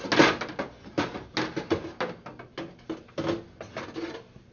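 Sheet-metal oven bottom panel being lifted and slid back inside the oven cavity: a series of light clicks, knocks and scrapes of metal on metal, some with a brief ring.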